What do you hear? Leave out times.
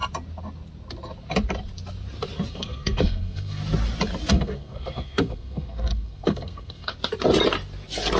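Irregular clicks, rattles and rustles of hands working a car's wiring loom and ECU connectors.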